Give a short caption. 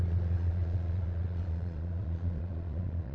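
CSX diesel freight locomotives running across a steel railroad viaduct: a loud, steady low rumble of the engines.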